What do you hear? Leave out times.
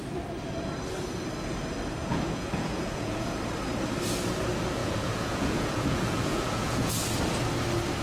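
RER B electric commuter train pulling into the platform and braking, with a rumble that grows as it draws alongside and a few clicks of the wheels over rail joints.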